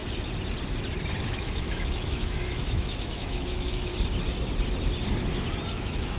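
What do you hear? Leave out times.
Steady low rumbling background noise.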